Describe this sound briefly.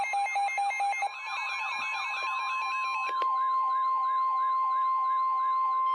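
Weather alert radio sounding its alarm for a Special Marine Warning: rapid pulsing beeps over a repeating warbling siren.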